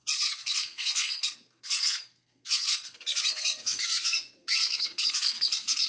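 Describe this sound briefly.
Green-cheeked conure chicks giving harsh, hissy begging calls, one after another with short gaps, clamouring to be fed. The uploader takes such greedy begging as a sign of healthy chicks.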